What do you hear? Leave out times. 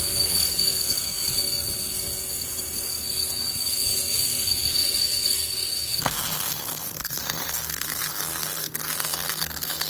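CNC plasma cutter cutting diamond-plate steel.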